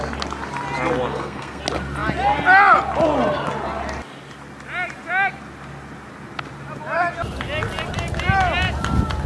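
Baseball game sound outdoors: voices calling and shouting at intervals over a steady low hum, with a few sharp knocks.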